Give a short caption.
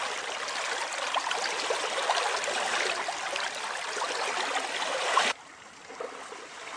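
Shallow river current flowing and rippling, with small splashes from hands working through the water.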